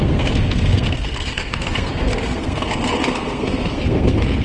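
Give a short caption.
Wind buffeting the GoPro Hero 7 Black's microphone as a mountain bike rides fast down a dry dirt trail, mixed with the low rumble of the tyres on the dirt. It is a steady rushing noise that drops away briefly a few times.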